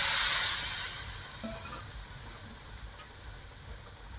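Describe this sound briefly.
Small whole potatoes sizzling in hot oil in an iron karahi, with a metal spatula scraping and clicking against the pan as they are stirred.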